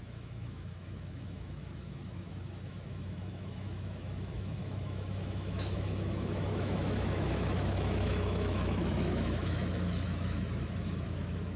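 A distant engine droning, growing louder to a peak past the middle and then fading away, as of a plane passing over. A steady high-pitched whine runs underneath.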